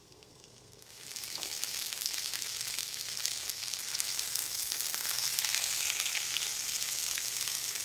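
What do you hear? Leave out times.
Floured chicken thighs frying in olive oil and butter in a nonstick frying pan, a steady sizzle.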